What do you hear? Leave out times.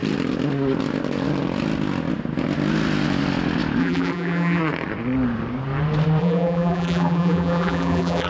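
Rally cars' engines revving hard at full throttle, the pitch climbing through each gear and dropping sharply at the shifts and on the brakes into a bend, with a couple of sharp cracks.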